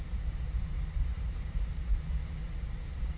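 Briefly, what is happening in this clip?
Airbus A320 cabin noise while taxiing: a steady low rumble from the jet engines at taxi power and the wheels rolling on the taxiway, with a faint steady whine above it.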